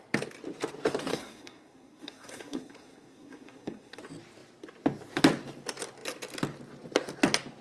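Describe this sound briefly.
Clicks and knocks of a hard-shell microphone carrying case being handled and its latches worked open. The case is stiff, sealed tight.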